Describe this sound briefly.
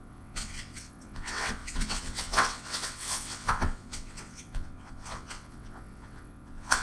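Hockey card pack wrappers torn open by hand and crinkling.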